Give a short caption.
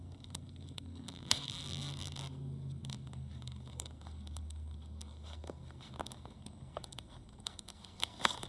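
Vinyl upholstery sample cards being leafed through by hand: the thin cards flick and tap against one another in scattered sharp clicks, with a few short crinkles of a loose plastic cover sheet.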